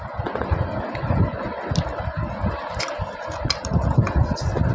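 Slate pencil being bitten and chewed close to the microphone: a dense, irregular run of gritty crunches and small clicks.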